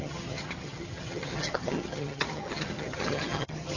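Low, indistinct murmured voice sounds over store background noise, broken by a sudden brief drop in level near the end.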